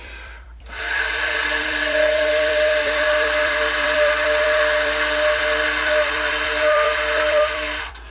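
Tenor saxophone subtoning its highest note at very low volume, starting about a second in: mostly breath noise rushing through the horn, with a faint, thin held note underneath. The airiness comes from the subtone exercise, with the lower jaw barely on the reed and very little pressure.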